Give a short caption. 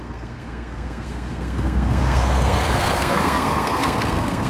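A vehicle passing on the wet road, its tyres hissing on the wet asphalt.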